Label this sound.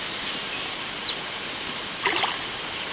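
water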